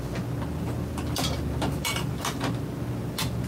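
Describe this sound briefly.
A series of sharp clicks and light knocks as hands handle and fit metal and plastic parts of an opened Epson L1800 printer's carriage assembly.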